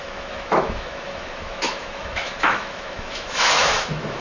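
Kitchen handling sounds: three light knocks about a second apart as things are set down, then a brief scraping rustle near the end.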